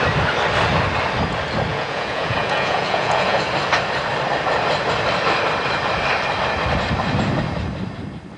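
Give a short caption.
Double-stack container freight train rolling past, its steel wheels running steadily on the rails.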